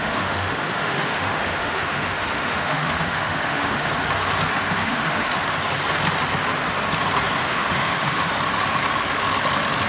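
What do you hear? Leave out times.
Model freight train running on the layout: a steady whir of the locomotive's electric motor and the wheels rolling on the track.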